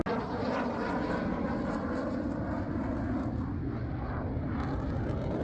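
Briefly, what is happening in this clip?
Lockheed Martin F-35 Lightning II fighter with its Pratt & Whitney F135 turbofan flying low on approach with its landing gear down: a loud jet roar.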